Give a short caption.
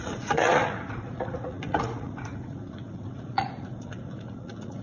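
Kitchen clatter of pots and utensils: scattered single clinks and knocks over a steady low hum.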